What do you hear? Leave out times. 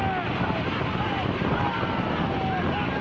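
Motorcycle engines running steadily with wind rushing over the microphone, under many men's drawn-out shouts and yells that cheer on the racing horse carts.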